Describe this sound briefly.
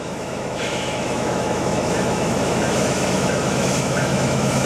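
CN freight train's diesel locomotives sounding their horn at a level crossing.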